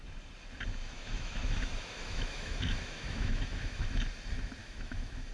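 Wind buffeting the microphone over the steady wash of surf breaking and running up a beach, with a few short knocks, the clearest about two and a half seconds in.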